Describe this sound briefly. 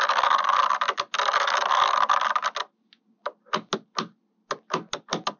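Small magnetic balls clicking and snapping together in quick clusters of sharp clicks, with two longer stretches of dense rattling as many balls rattle against each other. The clusters are separated by dead-silent gaps.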